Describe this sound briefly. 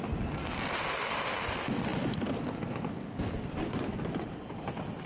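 Fireworks display: aerial shells bursting in a run of sharp bangs.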